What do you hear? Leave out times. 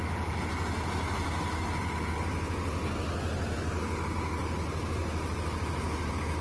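Preet combine harvester running close by while unloading grain through its auger, a loud steady drone with a thin steady whine.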